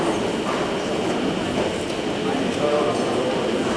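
Indistinct murmur of spectators' voices in the hall, with the hoofbeats of Lipizzaner stallions walking on the arena's sand footing.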